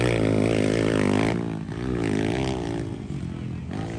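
Motocross dirt bike engine revving on the track, its pitch rising and falling as the throttle is worked, with a drop and fresh climb about one and a half seconds in and again near the end.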